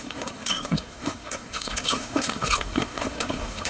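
Close-up chewing and crunching of seasoned chicken feet and green mango salad: many small, crisp crunches with no steady beat.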